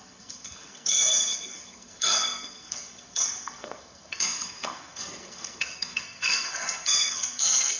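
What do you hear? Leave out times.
Metal spoons clinking and scraping against ceramic plates and bowls in many irregular, sharp strikes that ring briefly.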